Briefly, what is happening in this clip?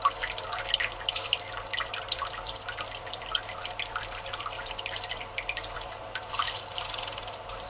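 Male narcissus flycatcher bathing in shallow water.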